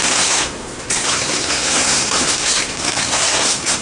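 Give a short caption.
Clear plastic packaging bags crinkling and rustling as they are handled, in irregular bursts.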